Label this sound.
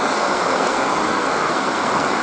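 electric train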